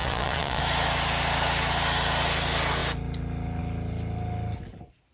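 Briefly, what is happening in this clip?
Airbrush spraying metallic lacquer paint: a steady hiss of air over the low hum of its compressor.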